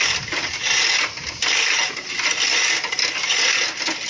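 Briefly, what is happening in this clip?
Hand-pulled chain hoist lifting a car engine.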